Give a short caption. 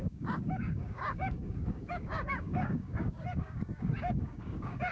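A dog barking in rapid, repeated bursts during attack training, set off by the command to attack.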